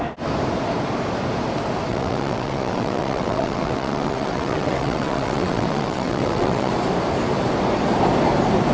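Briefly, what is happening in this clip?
Washington Metro (WMATA) railcars running on the elevated track.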